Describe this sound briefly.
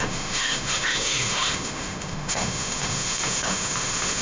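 Paneer paratha sizzling in oil on a flat griddle (tawa), with a steady fine hiss. A metal spatula scrapes and taps against the griddle several times as the paratha is turned over and pressed down to crisp it.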